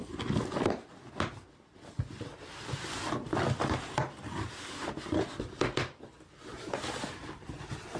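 Cardboard shipping box being opened by hand: the flaps are pulled apart with several sharp cardboard knocks, and there is rustling as a bagged load of dry cat food inside is handled.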